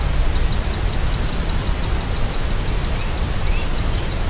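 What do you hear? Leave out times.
Outdoor ambience dominated by a steady, high-pitched insect drone.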